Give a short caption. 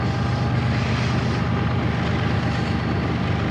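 Two BNSF diesel locomotives working under load as they haul a double-stack intermodal train upgrade.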